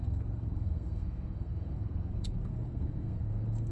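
Low, steady road and engine rumble inside a moving car's cabin, with a few faint clicks, one a little sharper about halfway through.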